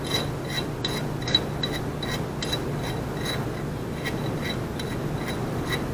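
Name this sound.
nut threading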